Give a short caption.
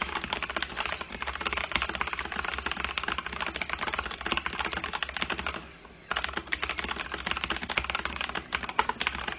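Fast, continuous typing on a TM680 65% mechanical keyboard with stock, unmodified ART BOX Red switches and ePBT keycaps, on a desk mat.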